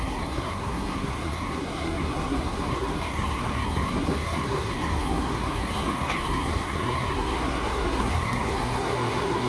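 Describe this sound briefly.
RA2 diesel railbus standing at the platform with its diesel engine idling steadily.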